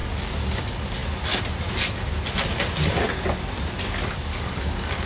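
Cardboard and packaging being handled as parts are lifted out of a shipping box: scattered short rustles and light knocks, the clearest about three seconds in, over a steady low hum.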